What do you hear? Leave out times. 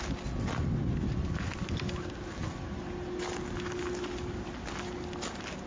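Handling noise from a handheld camera being moved.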